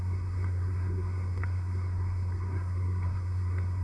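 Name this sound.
hum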